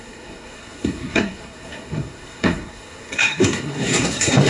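Handling noise as a bed sheet is spread and pulled straight over an ironing board: several light knocks and clatters, then a stretch of denser rustling and clattering near the end.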